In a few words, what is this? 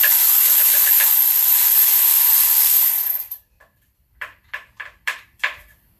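power tool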